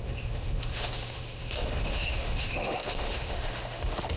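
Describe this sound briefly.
Wind and water on an open boat's deck-mounted camera microphone: a steady low rumble, with scattered light clicks and knocks.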